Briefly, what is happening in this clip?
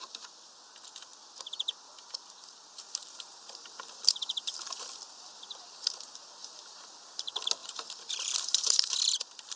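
Greenfinches pecking at peanuts in a mesh-bag feeder: irregular sharp tapping clicks of beaks on shells and netting, with short high chirps now and then.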